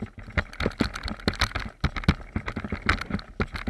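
Quick, irregular footsteps crunching through dry grass and brush, with gear rattling and a low wind rumble on a body-worn camera's microphone.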